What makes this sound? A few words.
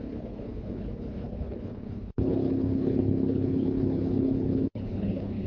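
hum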